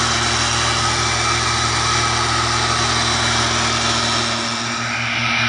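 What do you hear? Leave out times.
Backpack mist blower's small two-stroke engine running steadily at high speed, with a rushing blast of air from the nozzle.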